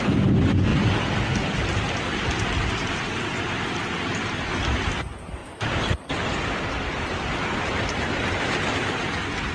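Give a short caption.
Heavy rain falling steadily with a continuous hiss.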